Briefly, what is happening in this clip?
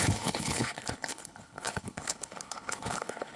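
Clear plastic shrink-wrap being torn and peeled off a CD by hand: a dense run of irregular crinkling and crackling.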